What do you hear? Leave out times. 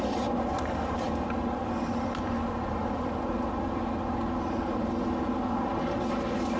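Scattered light clicks and knocks as a metal Barkbusters handguard clamp and bar are handled and fitted onto a motorcycle handlebar, with a steady background hum throughout.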